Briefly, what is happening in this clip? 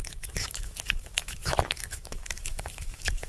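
Kitten chewing and smacking on chopped beef.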